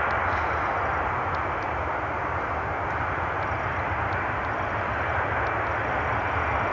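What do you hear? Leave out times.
Jet airliner engines passing.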